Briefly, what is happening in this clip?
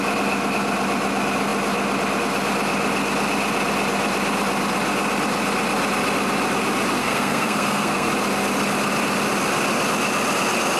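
XPT diesel power car running beside the platform with a steady engine hum and a high whine.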